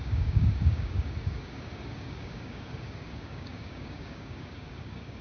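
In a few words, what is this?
wind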